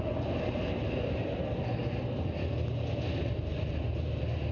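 A steady low mechanical drone with a constant hum, unchanging throughout.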